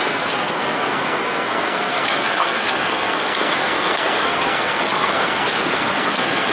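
Sea surf washing and breaking steadily, with short splashes every half-second or so as a person wades through the shallows.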